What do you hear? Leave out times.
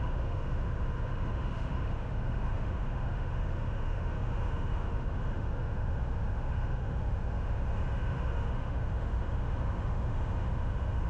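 Semi-truck driving at a steady speed: a low, even drone of its diesel engine mixed with road noise.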